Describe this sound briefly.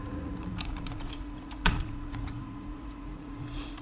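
Typing on a computer keyboard: keys tapped in short, irregular runs, with a couple of louder single key strikes. A steady low hum runs underneath.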